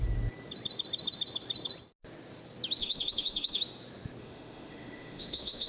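Looped birdsong track: a short high whistle followed by a quick trill of about eight to ten chirps, the same phrase repeating roughly every four and a half seconds, with a brief gap of silence between repeats.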